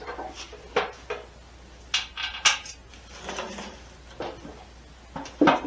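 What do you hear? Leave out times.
Irregular metal clanks, clinks and short scrapes as a Chrysler 727 automatic transmission on a jack is wiggled and pushed into line with the bellhousing dowels of a Mopar 360 engine.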